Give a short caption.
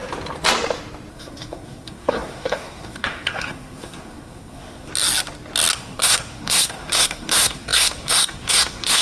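Socket ratchet clicking as it spins bolts on a tractor clutch assembly: a few single clicks.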